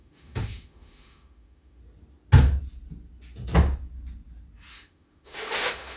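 A few dull knocks and thumps, the loudest about two seconds in, then a short rustle near the end.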